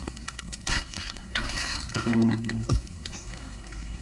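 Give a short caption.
Scattered sharp knocks and clinks of rubble, wood and bottles being handled while digging at a snake burrow.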